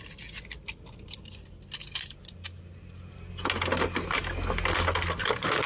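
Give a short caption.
Small hard-plastic toy handling.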